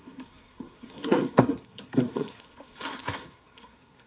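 Hickory firewood chunks knocking together as they are packed into a mesh firewood bag, several short clunks and rustles between about one and three and a half seconds in.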